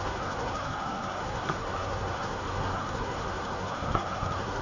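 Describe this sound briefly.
A steady hum and hiss from the recording.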